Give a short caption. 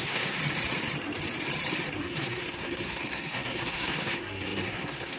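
A wood lathe spinning a large wood and resin blank while a hand-held turning tool cuts its surface, giving a steady scraping hiss over the lathe's motor hum.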